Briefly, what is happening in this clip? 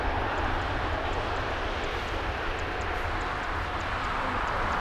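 Jet engines of an Airbus A350 at high power as it rolls down the runway.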